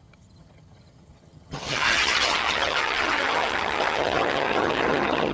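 High-power rocket motor firing at lift-off: a sudden loud onset about one and a half seconds in, then a rough, crackling rush of exhaust noise that eases off near the end as the rocket climbs away.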